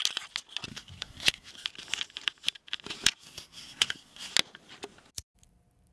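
Scratchy rustling and irregular clicks from hair and hands brushing against the camera and its built-in microphone during close handling. The rustling stops about five seconds in, and a steady hiss starts near the end.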